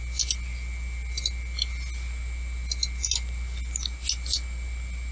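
Computer keyboard keys clicking: a dozen or so faint, sharp key clicks in small irregular clusters, the loudest pair a little past four seconds in.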